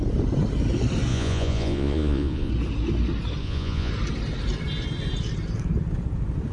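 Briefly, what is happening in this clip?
Wind rushing over the microphone of a moving motorbike. After a cut come road traffic and vehicle horns honking: a run of beeps.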